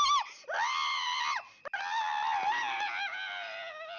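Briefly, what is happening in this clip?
A woman's loud, high-pitched screaming.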